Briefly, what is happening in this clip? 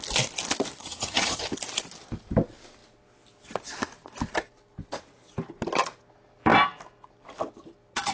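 Plastic wrapping torn and crinkled off a metal tin of hockey cards. Scattered clicks and taps follow as the tin lid is lifted and the foil card packs are handled and set down.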